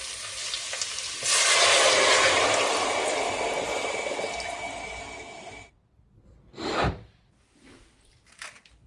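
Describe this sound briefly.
Diced potatoes and bacon sizzling in lard in a stainless steel pot, with the knocks and scrapes of a wooden spoon stirring them.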